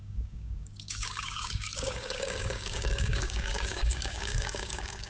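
Liquid being poured steadily into a bowl, starting about a second in and stopping shortly before the end, with a couple of dull knocks partway through.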